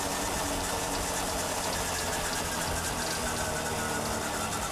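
1966 Honda P50 moped's small 50cc single-cylinder four-stroke engine running steadily under way, with a constant rush of noise over it.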